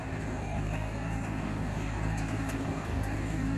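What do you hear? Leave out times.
Case 446 garden tractor's engine running steadily at a constant speed while driving its front-mounted snowblower.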